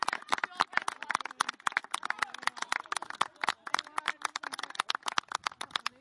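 Scattered hand-clapping from a few spectators, many irregular sharp claps a second, mixed with voices calling out as a youth football team celebrates a goal.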